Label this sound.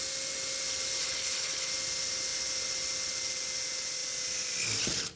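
cordless drill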